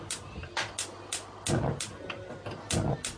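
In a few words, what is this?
stove igniter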